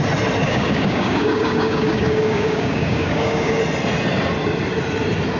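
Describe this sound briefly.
Freight train of double-stack intermodal container well cars rolling past, a loud steady rumble with the clatter of wheels over the rails.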